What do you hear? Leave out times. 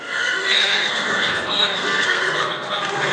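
Horse whinnying loudly several times.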